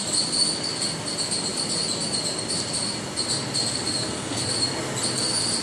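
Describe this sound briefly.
Turmeric pulverizer machine running: a steady mechanical din with a high-pitched whine that wavers in strength.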